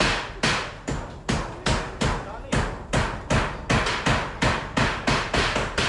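A hammer driving nails, struck in a steady run of sharp blows about two to three times a second.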